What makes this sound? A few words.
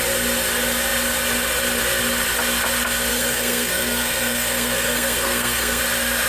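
grinding wheel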